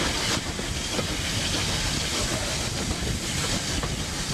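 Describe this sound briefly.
Steam train running along the line, heard from an open carriage window: a steady, loud rumble of wheels on the rails mixed with the hiss of the locomotive's steam.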